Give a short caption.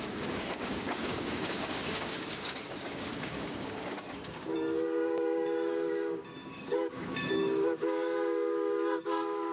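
Steam passenger train rolling past a grade crossing, wheels clattering over the rails.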